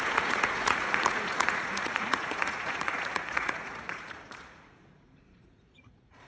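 Audience applauding, a dense patter of many hands clapping that fades away about four seconds in, leaving the hall quiet.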